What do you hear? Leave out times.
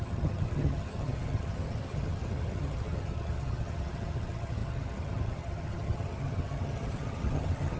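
Jeep Cherokee XJ driving slowly along a rough dirt track: a steady engine drone over a deep rumble, with scattered knocks as the vehicle jolts over ruts.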